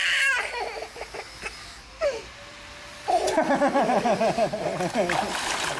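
A little girl crying in wavering sobs for a couple of seconds, starting about halfway in, with water splashing around her near the end.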